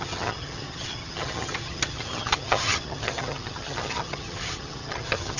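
Plastic bag of diatomaceous earth rustling and crinkling as it is handled and shaken over garden plants: irregular crackles throughout, over a steady low rumble.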